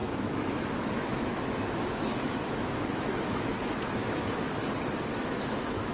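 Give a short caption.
River water rushing steadily, a constant hiss and rumble of flowing current.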